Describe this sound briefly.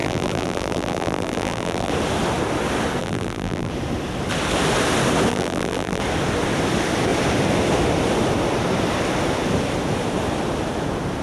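Ocean surf breaking and washing up a sandy beach.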